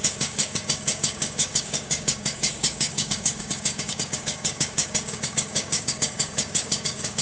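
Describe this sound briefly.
Suzuki RGV Sport 120 two-stroke single-cylinder engine idling with a steady pulsing beat through its exhaust.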